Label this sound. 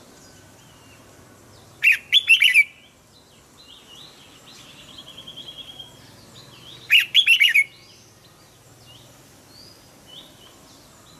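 bulbul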